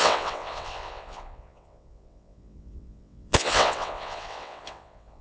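Two shots from a Springfield Armory LAV Master Class 1911 in .45 ACP, about three and a half seconds apart, each a sharp crack followed by an echo that trails off over a second or so.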